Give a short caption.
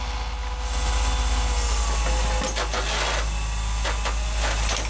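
Truck-mounted Fassi rock auger boring into solid rock: a heavy, steady low rumble from the drive, with a few clusters of sharp knocks.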